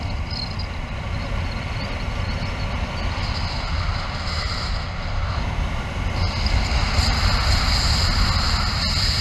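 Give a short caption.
Airflow rushing over the camera microphone as a Nervures Rafale 13 paraglider flies at full speed with its trimmers fully released.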